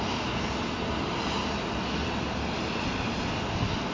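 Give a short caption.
Jet aircraft engines running, a steady even rush of engine noise that neither rises nor falls.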